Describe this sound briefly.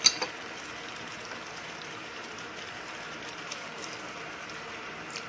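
Milk sauce bubbling at a boil in a frying pan, a steady hissing simmer, with a spatula stirring it and knocking against the pan.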